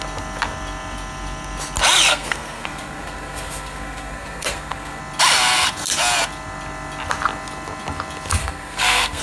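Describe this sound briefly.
Olympus Superzoom 120 compact film camera being worked by hand.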